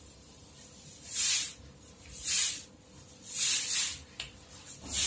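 Four short bursts of spray hissing from an aerosol can, about a second apart, the third one longest.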